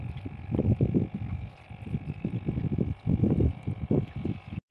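Steady hum of a small fishing boat's engine, with irregular low rumbles of wind and water buffeting the microphone. The sound cuts out for a moment near the end.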